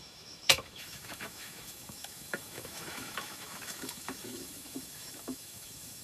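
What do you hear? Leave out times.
Machete blade striking a bamboo pole.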